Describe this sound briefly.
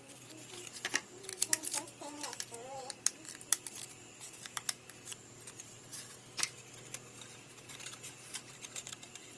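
Scattered light clicks and taps of thin plywood model-truck panels being handled and fitted together, over a steady low hum.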